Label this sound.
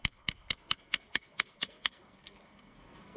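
hammer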